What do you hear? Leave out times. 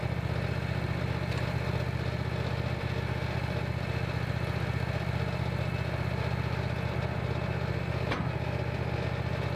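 Wood-Mizer LX150 bandsawmill's engine running steadily at an even speed, with a couple of faint clicks.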